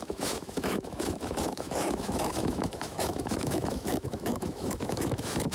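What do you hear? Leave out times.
Scissors cutting wrapping paper, with the paper crinkling and rustling as it is handled; a dense run of crackles and scrapes.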